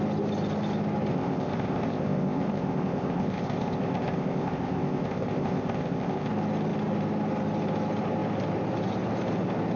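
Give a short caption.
Interior of a 2012 Gillig BRT hybrid bus cruising at highway speed: its Cummins ISB6.7 diesel and Allison H 40 EP hybrid drive give a steady low drone mixed with road noise.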